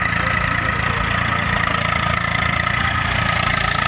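Eicher 380 tractor's diesel engine running steadily under load while pulling a seed drill through ploughed soil.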